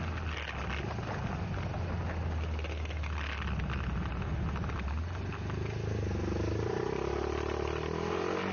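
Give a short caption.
BMW G310R's single-cylinder engine running steadily under way.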